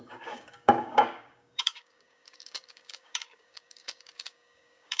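Light, sharp clicks and clinks of an RCBS hand priming tool and brass rifle cases as primers are seated and the cases are set into a plastic loading block. A brief louder sound comes about a second in, then irregular clicks follow every fraction of a second.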